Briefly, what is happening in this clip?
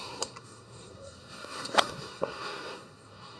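A six iron striking a golf ball off grass turf.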